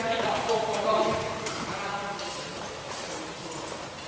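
Voices calling out in an echoing sports hall, loudest in the first second or so and fading after that, with a few scattered knocks from play on the wooden court.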